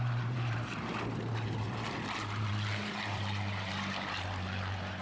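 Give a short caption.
Spitfire Mk I's Rolls-Royce Merlin V12 engine running as the aircraft flies past.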